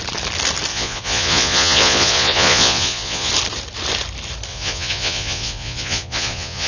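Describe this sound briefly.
Thin paper of a sky lantern crinkling and rustling in irregular crackles as it is handled and unfolded.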